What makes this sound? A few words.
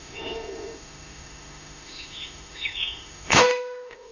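air rifle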